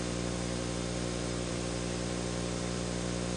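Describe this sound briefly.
A steady, unchanging hum made of several fixed low tones over a light hiss, with no separate events: the background noise that a transfer of silent home-movie film carries.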